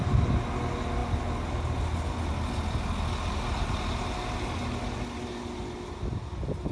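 Northern Class 195 diesel multiple unit pulling out past the platform, its underfloor diesel engines droning steadily with wheel and rail noise. The sound eases off over the last couple of seconds as the final carriage passes.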